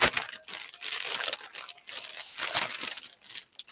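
Black plastic mailer bag crinkling in irregular bursts as it is handled and opened by hand.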